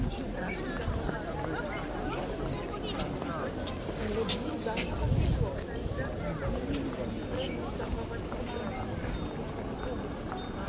In front of the main cemetery gate.